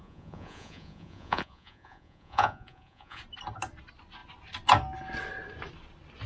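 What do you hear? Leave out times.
Irregular metal clinks and taps as the Volvo 940's rear handbrake shoes and their springs are worked on by hand and with a screwdriver, about eight in all, several ringing briefly.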